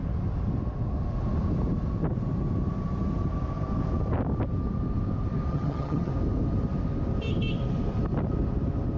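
Wind rumbling on a handlebar-mounted action camera's microphone while riding a SUPER73 RX electric bike, with a thin steady whine from its hub motor slowly rising in pitch. A few light knocks come from bumps in the road, and there is a brief high chirp near the end.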